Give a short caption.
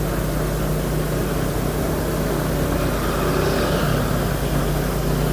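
A vehicle engine running steadily at an even, low speed under a low rumble of road and wind noise.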